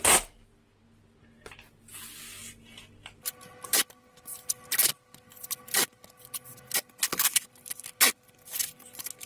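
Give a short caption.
Paper masking tape being pulled off the roll, torn and pressed down onto floor tiles.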